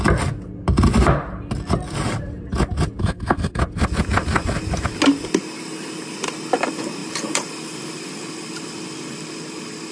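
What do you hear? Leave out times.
Sliced scallions sizzling in oil in an earthenware pot, with utensil knocks and stirring against the pot.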